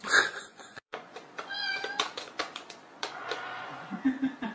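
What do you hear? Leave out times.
A cat bumping and rustling inside a plastic bin, with two louder knocks. After a short break there is more light tapping and a short meow.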